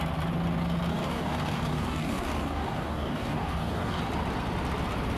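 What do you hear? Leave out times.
A diesel semi-truck pulling a double-trailer road train reverses with its engine running low and steady.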